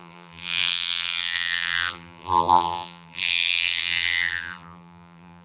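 A child making pretend snoring noises for a sleeping toy: two long, breathy hisses of about a second and a half each, with a short voiced noise between them.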